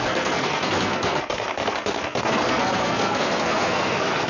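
Celebratory gunfire: several automatic weapons fired into the air in overlapping bursts, making a dense, almost unbroken crackle of shots with a few short breaks in the middle.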